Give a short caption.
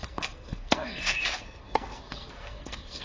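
Tennis ball hit back and forth with rackets in two rallies.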